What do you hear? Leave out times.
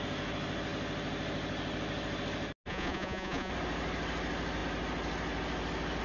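Small single-cylinder horizontal diesel engine running steadily, driving a spice-grinding mill.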